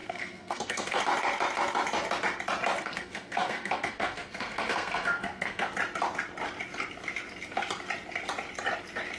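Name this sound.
fork whisking eggs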